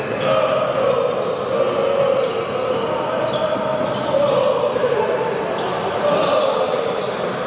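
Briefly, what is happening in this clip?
Basketball being dribbled on a hardwood court during live play, the bounces ringing in a large hall over a steady din of voices.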